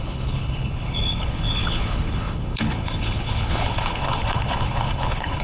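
Low steady outdoor rumble with one sharp click about three seconds in and scattered light ticks afterwards, as an angler works a topwater lure back on a baitcasting reel.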